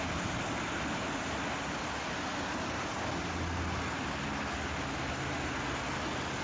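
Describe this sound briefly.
Steady noise of dense, slow motorway traffic on a rain-soaked road: tyres hissing on wet asphalt over the hum of many engines, with a heavier engine drone swelling briefly now and then.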